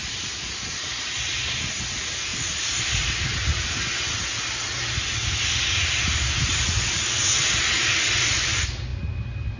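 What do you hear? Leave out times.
Steam locomotive venting steam with a loud, steady hiss and a low rumble beneath it.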